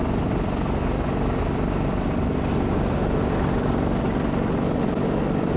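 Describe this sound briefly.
Go-kart engine running at speed, its pitch rising and falling as the kart accelerates and lifts off, over a dense rush of wind and road noise.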